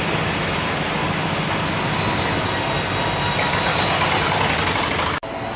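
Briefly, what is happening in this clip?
Steady drone of sawmill machinery running, a low hum under wide noise. It swells slightly.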